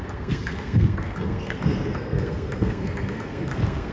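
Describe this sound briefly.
Table tennis ball clicking off paddles and the table in irregular knocks.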